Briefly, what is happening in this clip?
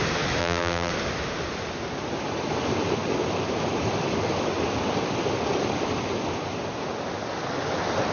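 Stream water rushing and splashing over rocks in a small cascade: a steady, loud rush that dips briefly a few times.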